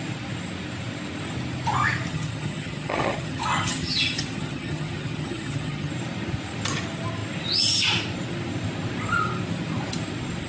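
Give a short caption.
Scattered short scrapes, clicks and crackles from eating at a plate: cutlery on the plate and lettuce leaves handled and torn by hand.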